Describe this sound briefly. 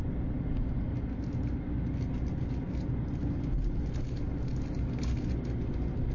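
Running noise inside a Super Hakuto HOT7000 diesel railcar as it pulls away: a steady low engine and wheel rumble with faint clicks and rattles.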